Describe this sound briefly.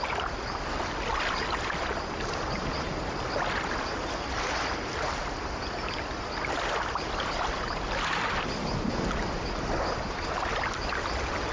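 Ocean surf.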